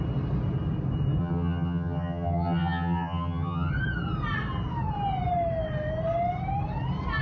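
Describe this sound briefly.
Emergency-vehicle siren wailing.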